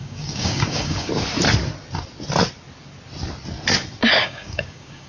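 A dog mouthing and chewing at a fabric blanket, with rustling for the first couple of seconds. Two short, sharp, loud sounds come close together about four seconds in.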